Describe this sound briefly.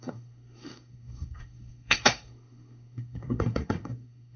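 Light taps and clicks of rubber stamps and an ink pad being worked on a craft table.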